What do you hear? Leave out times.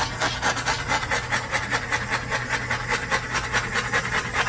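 Handheld butane torch burning with a steady, rapidly fluttering hiss as its flame is passed over wet acrylic pour paint.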